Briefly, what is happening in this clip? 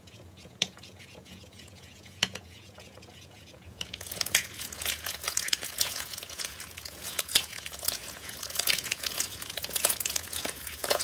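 Hands squeezing and stretching a crunchy bead slime (clear slime packed with pearl beads), giving loud crunchy crackling in waves.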